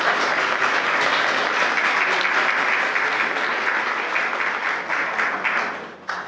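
Audience applauding, dense and steady, dying away over the last second or so.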